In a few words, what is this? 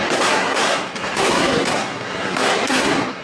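gunshot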